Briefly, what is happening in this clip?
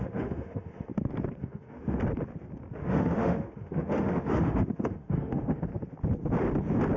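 Wind rumbling and buffeting on a body-worn camera's microphone, in loud swells, with scattered knocks and scrapes from skis and poles on hard snow.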